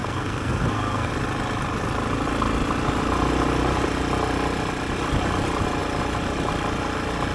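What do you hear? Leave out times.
Yamaha Serow's single-cylinder four-stroke engine idling steadily.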